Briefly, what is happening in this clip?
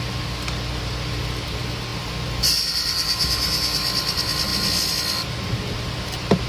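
An electric hand drill runs steadily, turning a cutter in a cylinder head's valve seat.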